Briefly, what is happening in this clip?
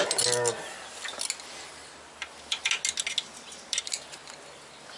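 Ratchet wrench clicking in short runs as small engine bolts are worked loose.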